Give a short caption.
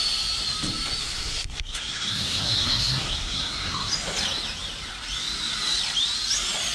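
Slot car's small electric motor whining as it laps the track, the high pitch rising and falling again and again as it speeds up and slows.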